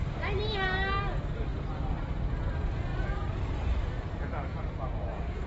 Traditional vegetable market, Binaural recordings, ( Sound and Taiwan - Taiwan SoundMap project / SoundMap20121115-28 )